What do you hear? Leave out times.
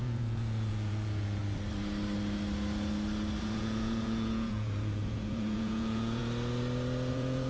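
2022 Yamaha XSR900's inline three-cylinder engine through its stock exhaust under hard riding. The pitch climbs under throttle, drops sharply at several upshifts, and sinks when the rider rolls off for bends.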